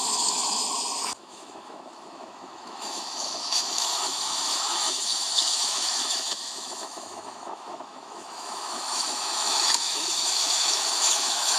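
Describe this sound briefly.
River water rushing and splashing past a moving boat, with wind noise, as it crosses rapids.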